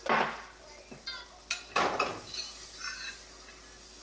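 Cookware and utensils clattering at the stove: two loud knocks, one about a third of a second in and one about two seconds in, with lighter clinks of metal between and after.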